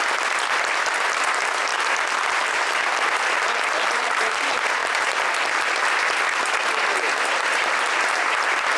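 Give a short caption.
Theatre audience and cast applauding, a steady dense round of clapping.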